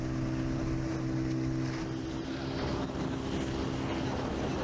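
Small open motorboat's engine running steadily underway, a constant drone with wind and water rushing over it.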